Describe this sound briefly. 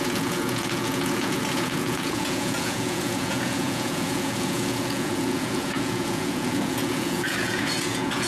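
Food sizzling on a steel teppanyaki griddle, with a metal spatula scraping and clicking against the hot plate.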